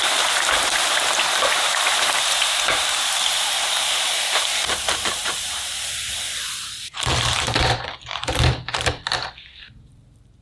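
Potato pieces deep-frying in hot oil, a steady crackling sizzle with small clicks from a wire skimmer, fading out about six and a half seconds in. Then a few loud knocks and clatters over a couple of seconds.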